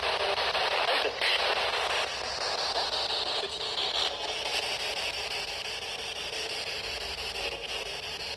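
Steady hiss of static, like an untuned radio, with a couple of brief louder crackles about a second in; the hiss eases off slightly toward the end.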